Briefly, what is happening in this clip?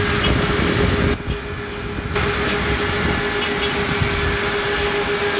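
Tractor-drawn eight-row garlic machine running through the crop.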